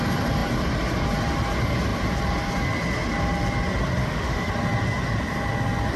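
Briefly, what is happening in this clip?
Boeing 787's GEnx turbofan engines running at taxi power as the airliner rolls past close by: a steady deep rumble and hiss with a whine that slowly falls in pitch. A short beep repeats at even intervals throughout.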